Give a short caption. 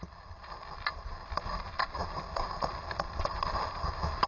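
Skier's body-worn action camera picking up the rush of air and snow.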